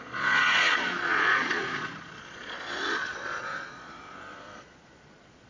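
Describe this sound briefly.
Motocross bike engine revving.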